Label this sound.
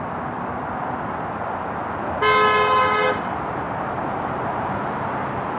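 car horn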